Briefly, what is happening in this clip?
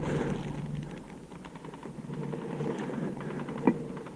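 Irregular sharp clicks and crackles.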